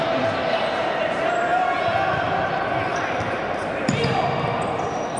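Futsal being played on a wooden indoor court: the ball is kicked and bounces on the floor, with a sharp knock about four seconds in, over players' and spectators' shouts echoing in a large sports hall.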